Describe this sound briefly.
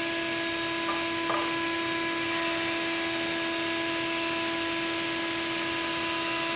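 Jointer (surface planer) running with a steady hum while a wooden board is fed across its cutterhead.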